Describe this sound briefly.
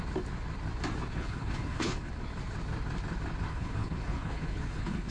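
A fishing boat's inboard engine running steadily while under way, a dense even low rumble.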